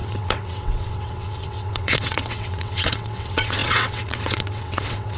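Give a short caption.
Blocks of gym chalk being squeezed and crumbled by hand in a glass bowl: irregular dry crunching and crackling.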